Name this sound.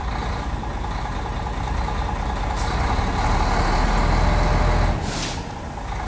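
dump truck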